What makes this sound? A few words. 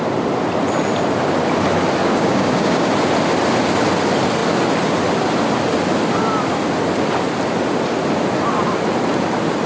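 wind and water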